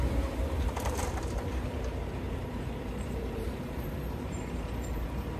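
Heavy road-construction machinery and trucks running with a steady low rumble. A short hiss comes about half a second in.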